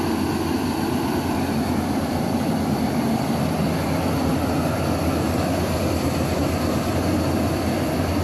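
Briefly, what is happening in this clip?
Corn combine harvester running loud and steady as it works through standing corn: an engine drone with a thin steady high whine above it.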